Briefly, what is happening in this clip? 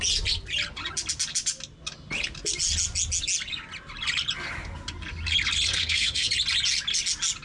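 A flock of budgerigars chattering and chirping, with fast warbling that comes in dense bursts and dies down briefly in between.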